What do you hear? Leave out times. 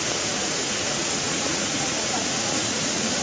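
Steady hiss of a sprinkler installation spraying a fine water mist.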